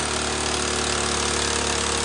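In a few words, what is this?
lawn tractor engine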